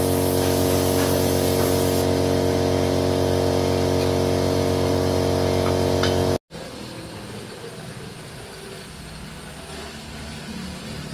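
Small electric air compressor running with a steady hum under the hiss of a paint spray gun. Both cut off abruptly about six and a half seconds in, leaving a quieter steady hiss and low rumble.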